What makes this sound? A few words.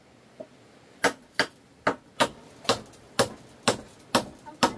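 wood strikes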